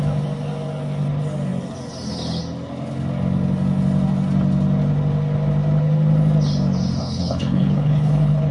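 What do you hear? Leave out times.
Jeep Willys backhoe's engine running steadily as the backhoe digs.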